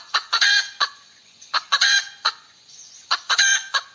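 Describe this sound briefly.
Hen cackling.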